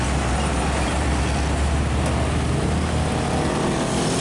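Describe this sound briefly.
Heavy diesel trucks pulling away, their engines rising in pitch through the gears and dropping back several times, with a steady low engine drone in between and road traffic noise underneath.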